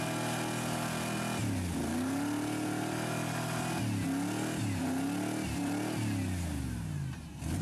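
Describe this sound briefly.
Ford crew-cab pickup's engine revving hard while its tyres spin in deep mud, the truck bogged down and trying to push through.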